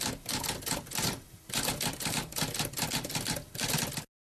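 Typewriter keys clacking in a quick, irregular run. There is a short pause about one and a half seconds in, then a harder strike, and the typing stops a little after four seconds in.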